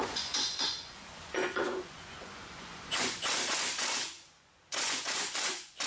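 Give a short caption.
Cordless impact wrench driving the screw of a C-frame press on a suspension control arm, working a bushing.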